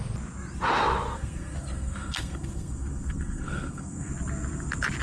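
Steady high insect buzz over a low rumble. A sudden noisy burst about half a second in is the loudest sound, and two sharp clicks follow, one near the middle and one near the end.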